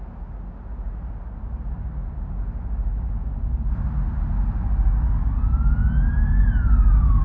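Low rumble of city ambience swelling steadily louder, with an emergency-vehicle siren wailing up in pitch and then back down over the last few seconds.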